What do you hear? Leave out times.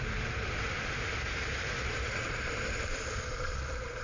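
Wind buffeting the camera microphone over the steady hiss of longboard wheels rolling fast on wet asphalt.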